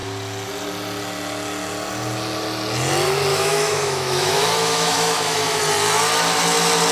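Engine of a modified Chevrolet square-body pulling truck, two-wheel drive, running under heavy load as it drags a weight-transfer sled. About three seconds in it revs up, then holds high revs with a slightly wavering pitch.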